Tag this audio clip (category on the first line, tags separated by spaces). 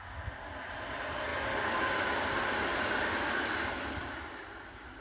Soundscapes > Urban
Drive-by Tram field-recording